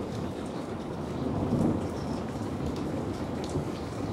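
Steady rain with a low rumble of thunder.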